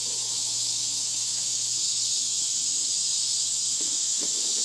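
Steady high-pitched chorus of insects such as crickets, running unbroken at an even level. A few faint short low notes sound behind it.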